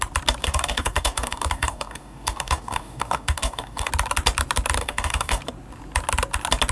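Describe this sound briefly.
Fast continuous typing on an ilovbee i61 hot-swappable 60% mechanical keyboard with its stock ilovbee Red linear switches and PBT keycaps: a dense run of keystrokes.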